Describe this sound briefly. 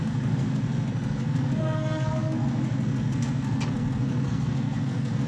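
Diesel railcar running along the track, heard from beneath the carriage: a loud, steady, heavy rumble of the running gear and wheels on the rails.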